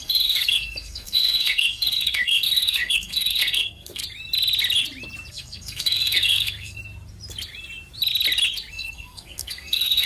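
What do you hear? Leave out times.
Tailorbirds (prenjak) calling noisily.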